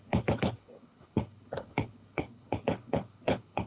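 Stylus tapping and clicking on a tablet screen during handwriting: a string of short, sharp, irregular taps, about fifteen in four seconds. A brief high tone sounds just before the end.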